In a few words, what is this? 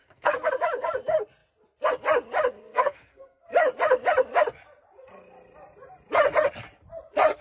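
dog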